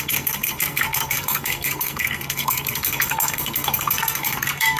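Metal fork beating an egg in a glass bowl: a rapid, steady run of clicks as the tines strike the glass, several strokes a second.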